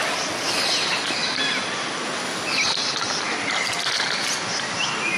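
Dry leaves crackling and rustling as a baby monkey handles a dry leaf and chews a stick, with a cluster of sharp clicks in the second half.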